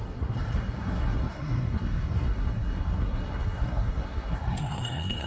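Wind buffeting a helmet-mounted camera's microphone as a bicycle is ridden fast through city streets. Near the end a bell rings, struck about three times in quick succession.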